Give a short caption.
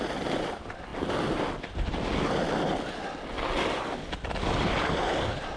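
Skis carving linked turns on groomed corduroy under a few inches of fresh snow.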